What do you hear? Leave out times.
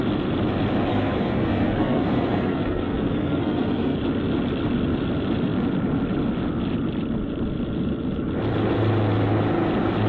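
Motorcycle engine running while riding, its note shifting up and down a few times with the throttle, under a constant rushing wind and road noise on the bike-mounted camera's microphone.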